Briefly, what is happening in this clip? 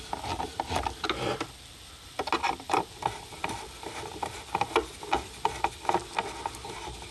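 Screwdriver work on the plastic case of a fence charger: irregular clicks, taps and scraping as a small screw is started and turned.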